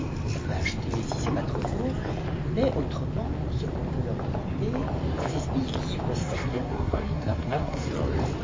Brussels, Midi Station, on the way to Paris